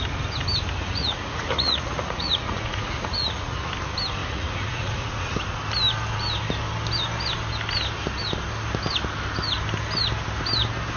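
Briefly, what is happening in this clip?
Chicks peeping.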